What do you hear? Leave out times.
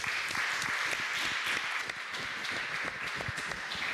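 Audience applauding.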